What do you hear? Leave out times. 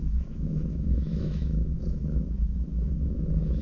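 Domestic cats purring steadily, a continuous low rumble, as they rest huddled together.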